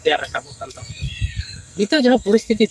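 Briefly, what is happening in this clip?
Men talking in conversation.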